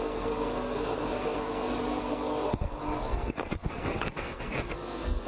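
Ascaso Steel espresso machine's vibratory pump running while it pushes water through the coffee puck to pull a double espresso. It starts as a steady hum and turns rougher and uneven about two and a half seconds in.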